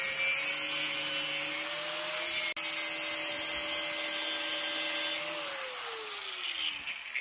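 Angle grinder with a cutting disc grinding the head off a steel rivet, running at a steady pitch over a grinding hiss. Near five and a half seconds in it is switched off, and its whine falls as the disc spins down.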